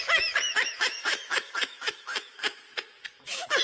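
Laughter in quick, repeated bursts, about four a second at first and slowing, with a louder burst near the end.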